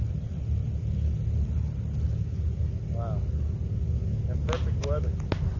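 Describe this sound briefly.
Wind rumbling on the microphone across an open field, with a few faint distant voices and a thin steady high tone.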